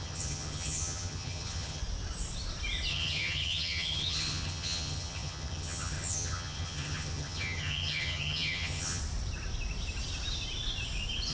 Palmyra Cove nature sounds july2021
Recorded in July 2021 in Palmyra Cove Nature Preserve, Palmyra, NJ, USA
field-recording, ambient, birds, ambiance